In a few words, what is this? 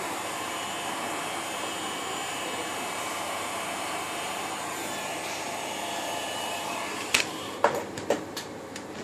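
heat gun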